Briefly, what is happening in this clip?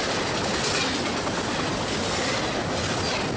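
Double-stack intermodal freight train passing close by, its wheels clicking over the rail joints in a steady repeated rhythm over a loud rolling rumble.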